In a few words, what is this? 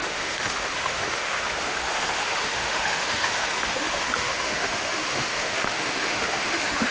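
stream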